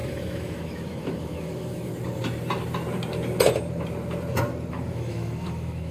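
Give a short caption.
Diesel engines idling steadily.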